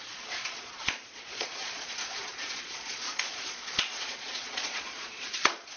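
Gray 160 latex twisting balloon squeaking and rubbing in the hands as it is folded and pinch-twisted, with three sharp squeaks: about a second in, about four seconds in, and near the end.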